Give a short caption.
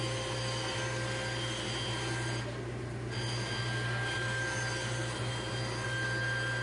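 Band saw ripping wooden strips.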